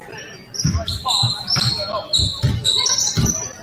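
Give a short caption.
A basketball being dribbled on a hardwood gym floor, with short squeaks of sneakers and voices calling out, all echoing in a large gym.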